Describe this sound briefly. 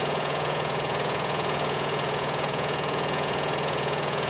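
A film projector running, a steady, even mechanical noise with a constant hum.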